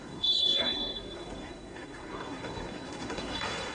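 A referee's whistle blows once, short and shrill, about half a second in, over faint open-air rink ambience. A single sharp knock follows near the end.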